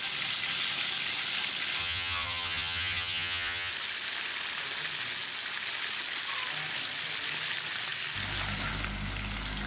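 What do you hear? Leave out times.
Sea mushroom pieces deep-frying in a wok of soybean oil: a steady sizzle.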